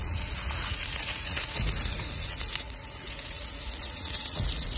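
Thick steaks searing on the hot grate of a cast iron charcoal hibachi, with a steady sizzle and fine crackle from the meat and the garlic butter in the skillet beside it.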